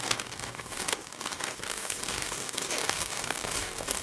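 Shipping package being opened by hand: a dense, continuous crinkling and rustling of the packaging.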